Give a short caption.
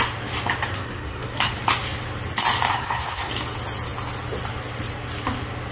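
Pink plastic circular track cat toy rattling and clattering as a ragdoll kitten bats at it.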